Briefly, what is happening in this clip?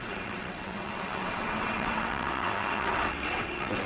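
DAF MB200 city bus engine and road noise heard from inside the passenger cabin while the bus is moving.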